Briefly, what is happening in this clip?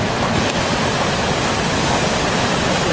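Whitewater rapids of a fast river rushing steadily, an even noise with no breaks.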